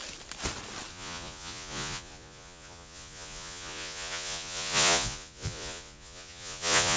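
A white plastic sack rustling and crinkling as it is handled and opened, with two louder bursts of rustling about four and a half seconds in and near the end. Footsteps scuff through dry leaf litter early on.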